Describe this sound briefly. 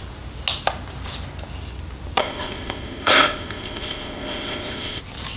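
Scattered sharp clicks and taps from a Canon EOS R6 mirrorless camera body being handled, some in quick pairs.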